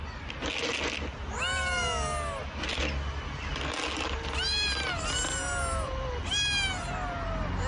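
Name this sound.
kitten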